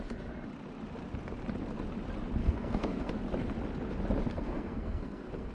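Specialized Kenevo e-mountain bike being ridden over a rough trail: a steady rumble of tyres on stony ground and wind on the microphone, with scattered small clicks and rattles from stones and the bike.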